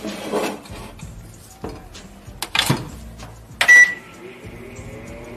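Microwave oven being loaded and started: a tray slides in, the door shuts with a clunk about two and a half seconds in, and a short keypad beep sounds a second later, followed by a faint rising tone.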